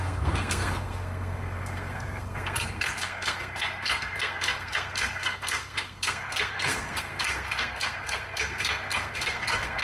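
A low steady hum for about three seconds, then a hand ratchet clicking in quick even strokes, about two to three clicks a second, as bolts are worked loose under the truck.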